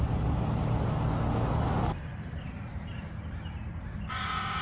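Outdoor ambience: a steady low rumble for about two seconds that cuts off suddenly, then quieter background, and near the end a single drawn-out animal call of less than a second.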